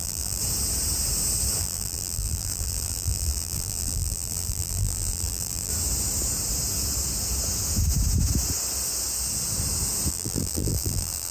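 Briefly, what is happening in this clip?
A steady, high chorus of summer insects shrilling without a break.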